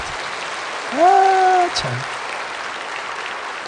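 A large church congregation applauding, a steady spread of clapping, with one brief drawn-out voice about a second in.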